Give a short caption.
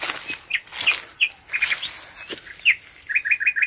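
Small birds chirping in short repeated calls.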